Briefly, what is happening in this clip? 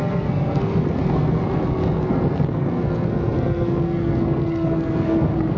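Sport bike engine heard from on board at track speed over heavy wind rush.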